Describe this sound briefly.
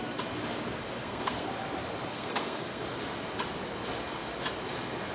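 Automatic wire cutting and crimping machine running.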